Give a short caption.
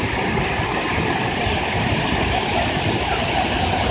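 River water pouring over a low weir and rocky cascades, rushing steadily.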